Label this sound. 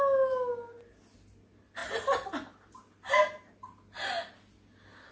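voice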